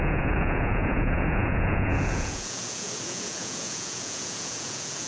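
Waterfall rushing over rocks into a pool, a loud steady roar heavy in the low end. About two seconds in it changes abruptly to a quieter, more even hiss of falling water.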